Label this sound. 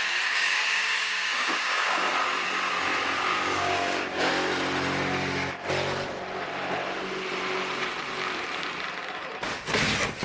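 power tool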